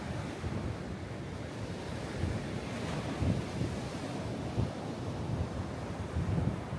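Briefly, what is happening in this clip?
Ocean surf breaking and washing up a sandy beach, a continuous rushing wash, with wind buffeting the microphone.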